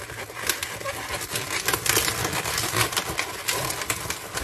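Inflated 260 latex modelling balloons being twisted by hand into a bear-ear twist, the latex rubbing together in a rapid, irregular run of small crackles and clicks.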